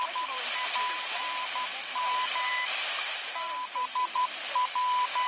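Shortwave time-signal station on 15.000 MHz heard through a HanRongDa HRD-700 receiver's speaker: a Morse code call sign sent as a high steady beeping tone in dots and dashes, over hissing static.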